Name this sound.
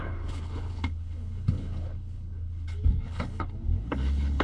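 rolling pin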